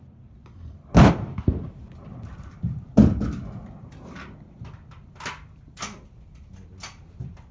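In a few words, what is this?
gunshot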